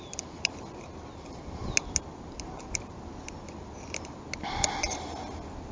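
Scattered sharp metallic clicks and snips of fishing pliers working at a treble hook deep in a small catfish's mouth, while the fish is held in a lip-grip tool.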